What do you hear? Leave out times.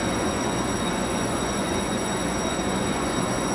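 A TRA EMU600 electric multiple unit standing at the platform with its onboard equipment running: a steady hum and rush of noise with a set of high-pitched steady whines that do not change.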